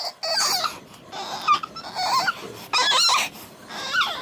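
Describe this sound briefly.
A young boy's playful squeals and wordless vocal noises in short bursts, sliding up and down in pitch.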